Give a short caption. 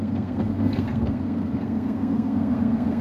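Hyundai 215L crawler excavator digging: its diesel engine runs steadily under load, with a few sharp clanks.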